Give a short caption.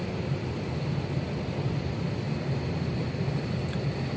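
Steady low hum in the cabin of an Airbus A320 parked before takeoff: air-conditioning and ventilation noise, with a faint, steady high whine over it.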